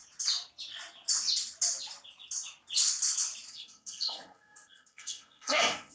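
Small birds chirping: many short, high-pitched calls in quick succession, with one louder call sliding down in pitch about five and a half seconds in.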